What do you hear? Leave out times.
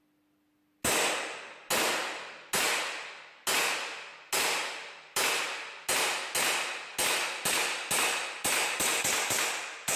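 KJ Works Colt Hi-Capa gas-blowback airsoft pistol fired shot after shot, each a sharp crack as the slide cycles.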